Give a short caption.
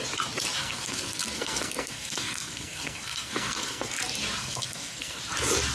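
Close-miked eating: biting into and chewing chili-coated braised meat, with many quick irregular clicks and smacks from the mouth.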